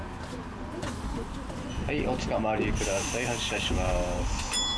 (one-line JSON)
{"title": "Tokyo, Nishiwaseda district, Toden Arakawa Line - ride on the only tram line in tokyo", "date": "2013-03-28 17:54:00", "description": "the tram was an rather old, small car. operated manually with a lever, rolling noisily across the city. conversations of passengers, announcements from the speakers (on all public transport in Japan announcements are made by the driver with a headset, along with the prerecorded massages), creaking and swishes of the car, street noise.", "latitude": "35.71", "longitude": "139.71", "altitude": "14", "timezone": "Asia/Tokyo"}